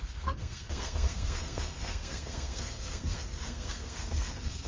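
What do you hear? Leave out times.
Paper towel rubbing over the painted, lacquered face of a sycamore platter mounted on a wood lathe, a faint steady rubbing.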